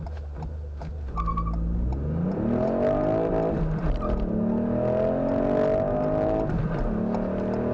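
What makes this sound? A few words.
car engine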